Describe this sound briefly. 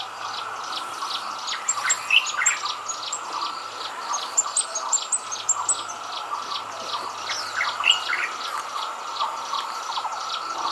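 Many small birds chirping rapidly and continuously.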